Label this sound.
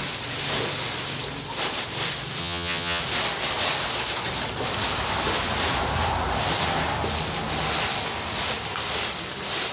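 frying fish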